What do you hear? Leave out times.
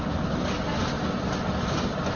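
Scrap computer motherboards clacking against each other as they are handled and slid into a woven plastic sack, with the sack rustling: irregular short knocks.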